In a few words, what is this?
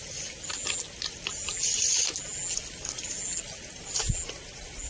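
insects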